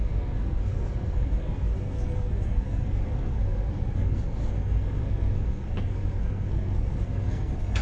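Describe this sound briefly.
Interior of an MTR Tuen Ma Line IKK-Train with the doors closed as the train pulls out of a station: a steady low rumble of the train running.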